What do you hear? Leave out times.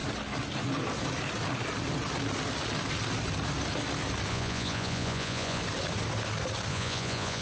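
Dual-shaft shredder (CM H-50, 50 hp) with its counter-rotating knife shafts chewing through a roll of die-cut sandpaper trim: a loud, continuous grinding churn over a low machine hum.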